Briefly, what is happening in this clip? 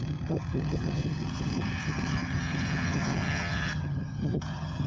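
Wind buffeting the microphone in loud, gusty rumbles.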